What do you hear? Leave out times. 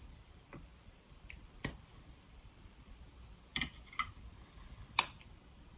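A steel needle holder clicking as it is worked during instrument tying of a suture knot: about a dozen sharp clicks at irregular intervals.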